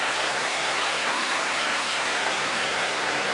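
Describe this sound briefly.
Small waterfall cascading down a rock face in a forest stream: a steady rush of falling water.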